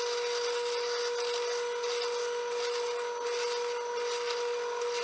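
Drill press running with a steady whine as a 7 mm drill bit bores into a stabilized sassafras pen blank, with the rasp of the bit cutting wood.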